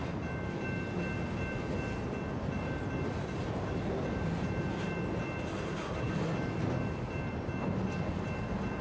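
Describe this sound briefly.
Freight train of autorack and tank cars rolling steadily past, the wheels clattering over the rail joints, with a steady high-pitched tone running throughout.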